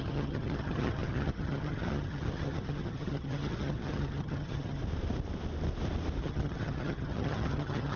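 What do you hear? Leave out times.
Steady wind noise buffeting the microphone of a GoPro on a Yamaha FJR1300AE touring motorcycle riding at motorway speed, loud and heavy in the low end, with no distinct engine note standing out.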